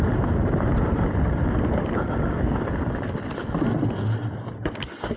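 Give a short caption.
Wind buffeting the microphone and tyres rumbling over a dirt forest trail as a Trek Top Fuel 8 mountain bike descends, with scattered clicks and rattles from the bike.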